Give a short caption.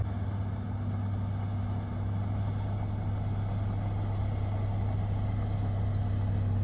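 Heavy diesel construction machinery running steadily with a deep, constant hum.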